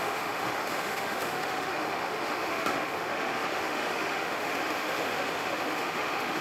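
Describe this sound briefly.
Brass Optimus Svea liquid-fuel stove burning at full flame under a cast-iron pan.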